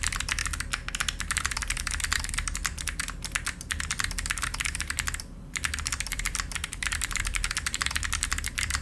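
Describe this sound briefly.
Continuous typing on a Mars80 mechanical keyboard with lubed Kailh Box Jade clicky switches on an aluminum plate: a dense stream of sharp key clicks with a few brief pauses. It sounds faint and muted because the microphone is far from the keyboard.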